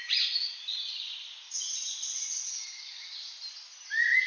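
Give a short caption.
Songbirds singing.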